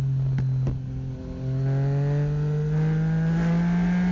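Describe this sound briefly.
Yamaha Tracer 900 GT's three-cylinder engine and exhaust pulling hard under throttle at highway speed, freshly retuned on a Woolich dyno.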